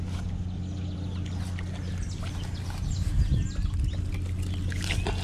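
A steady low hum, with scattered clicks and rustling and a few faint short high chirps.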